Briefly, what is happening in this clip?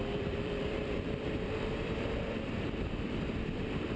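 Heavy wind and tyre noise on a camera mounted low by the wheel of a Ferrari 348 GTS on the move. The car's V8 engine runs underneath, its note rising and falling gently.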